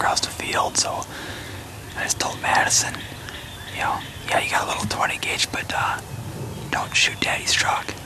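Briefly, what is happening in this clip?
A man whispering, soft and breathy, with short pauses between phrases.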